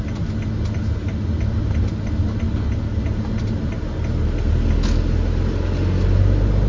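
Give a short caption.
Mercedes-Benz Sprinter van driving, its engine and tyre noise heard inside the cab as a steady low hum.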